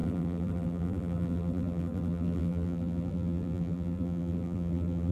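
Airbus A321 jet engines and rushing air heard inside the cabin during the climb after takeoff: a steady, deep noise. Near the end the sound cuts out abruptly several times.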